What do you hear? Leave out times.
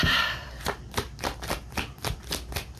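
A deck of cards being shuffled by hand.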